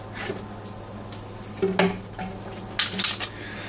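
A few sharp metal clinks against a stainless steel saucepan holding mineral oil, as objects in and around the pot are handled: the loudest about halfway through, two more close together near the end. Under them runs a faint steady hum.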